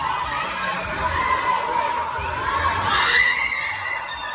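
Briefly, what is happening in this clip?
A crowd of kids and teens shouting and cheering over one another.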